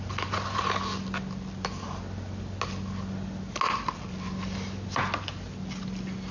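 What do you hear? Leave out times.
Thick acrylic paint being scraped out of a small plastic cup into a clear plastic cup with a stir stick: a run of small, irregular scrapes, ticks and plastic clicks.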